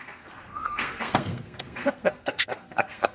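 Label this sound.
hammer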